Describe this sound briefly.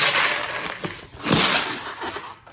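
Crinkling and tearing handling noises with scattered taps.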